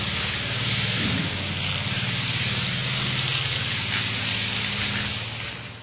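A steady low mechanical hum under an even hiss, with a brief knock right at the start; it fades out near the end.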